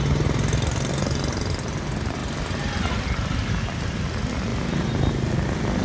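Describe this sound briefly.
Steady low rumble of street traffic, mostly motorbikes, filling the background.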